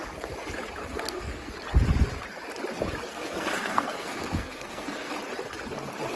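River water flowing and splashing around the legs of people wading through it, with a low bump about two seconds in.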